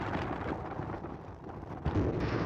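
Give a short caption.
Storm wind gusting against the microphone in a snowstorm, a loud buffeting rush.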